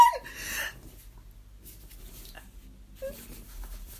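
A woman's short, high squeal of delight that falls in pitch and trails off into a breathy gasp, followed by quiet.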